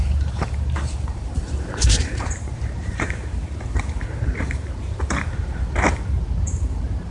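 Handling noise from a hand-held phone: scattered small clicks and rubs, with a louder knock about one and a half seconds in and another about five and a half seconds in, over a low steady rumble.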